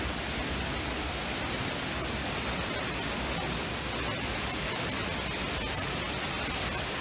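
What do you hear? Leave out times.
Steady rushing noise of a waterfall's falling water.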